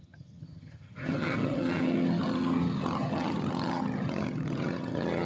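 Dirt bike engine revved hard from about a second in, its pitch rising and falling over and over as the rider struggles for grip climbing a slippery muddy slope.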